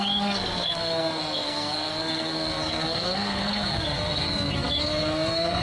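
Countryside ambience: birds chirping in short quick notes over a steady high-pitched hum, with a distant low drone that slowly rises and falls in pitch throughout.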